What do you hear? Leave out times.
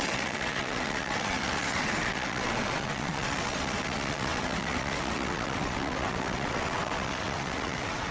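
Airbus A220-300 jet engines running at taxi power.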